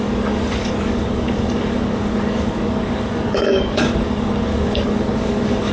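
A quick cluster of clinks and knocks of hard objects on a tabletop, about three and a half seconds in, over a steady low hum.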